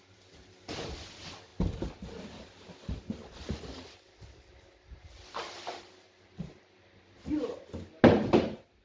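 Plastic bags rustling and cardboard packaging being handled while fan parts are unpacked, with irregular knocks and thumps. The loudest thump comes near the end, as a small cardboard box is tossed down.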